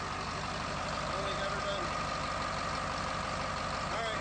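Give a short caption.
1989 Detroit diesel engine in a GM truck idling steadily, with the freshly rebuilt alternator charging.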